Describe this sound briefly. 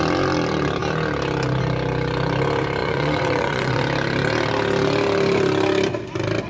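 Small 6.5 hp longtail (ketinting) boat engine running steadily.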